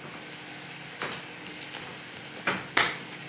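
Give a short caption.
Paper and craft materials handled on a table: pages rustling and a hardback journal closing.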